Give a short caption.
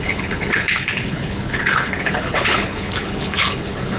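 Close-miked chewing of crispy fried fast food.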